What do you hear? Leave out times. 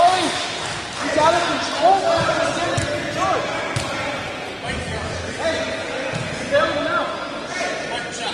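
Basketball bouncing on a hardwood gym floor under indistinct shouting voices in a large hall.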